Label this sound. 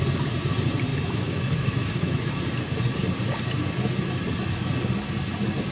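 air bubbling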